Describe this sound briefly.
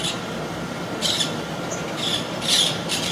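Green parakeets giving short, harsh screeching calls, singly and in quick clusters, over a steady low background hum.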